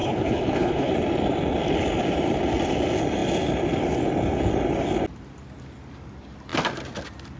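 A steady, loud rushing noise that cuts off suddenly about five seconds in. Then quieter open-air ambience with two sharp knocks near the end.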